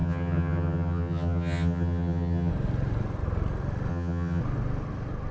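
Royal Enfield Hunter 350's single-cylinder engine running steadily as the motorcycle rides along, with road and wind noise.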